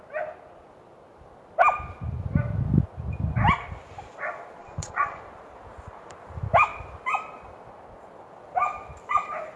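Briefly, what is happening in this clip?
Hunting hound giving voice, about twenty short baying barks in irregular runs, the sign of the dog trailing a hare on its scent.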